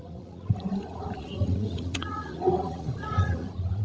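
A faint voice on an old 1982 tape recording, an audience member asking a question, over a steady low hum. Two sharp clicks come at about a second in and a little past halfway.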